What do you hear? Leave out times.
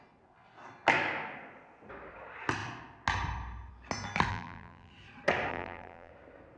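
Fingerboard clacking on a wooden tabletop and a fingerboard rail during tricks: about ten sharp clacks at irregular intervals, each ringing out briefly.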